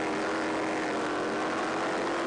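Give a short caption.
Onboard sound of a winged sprint car's engine under hard throttle in a race.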